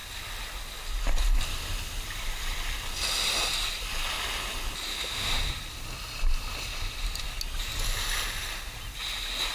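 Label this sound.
surf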